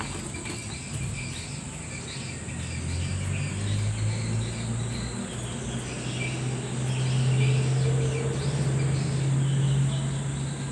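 Steady high-pitched insect chorus, with a low hum that swells in the middle and eases off near the end.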